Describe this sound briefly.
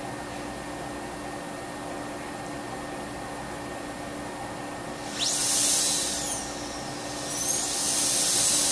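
Dental handpiece with a round bur cutting into a plastic typodont tooth: two spells of high, hissing whine whose pitch wavers and glides as the bur is pressed and eased off, over a steady low hum.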